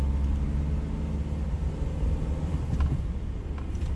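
Car engine and road rumble heard from inside the cabin while driving. The steady engine hum eases off a little under two seconds in, leaving the low tyre and road rumble, with a few light clicks near the end.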